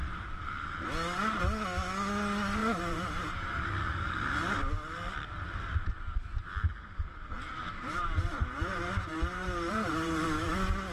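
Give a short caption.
A 2009 Yamaha YZ125's two-stroke single-cylinder engine under hard riding, its pitch climbing and dropping again and again with the throttle and gear changes. Heavy wind rumble on the microphone.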